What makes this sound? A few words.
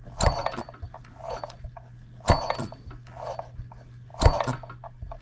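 model engine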